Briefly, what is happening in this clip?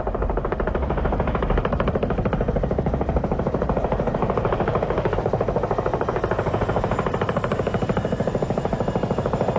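Helicopter running, its rotor blades beating in a fast, steady chop.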